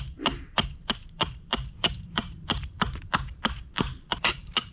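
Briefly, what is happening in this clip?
Estwing hatchet chopping a piece of wood on a stump.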